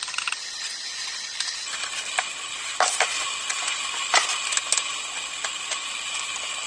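Small ticks and clicks of steel tweezers and a thin steel keyboard plate being handled while decimal-point markers are fitted. The ticking is faint at first, then a few sharper clicks come a little over two and a half seconds in, the loudest two close together, as the plate is turned over and laid down.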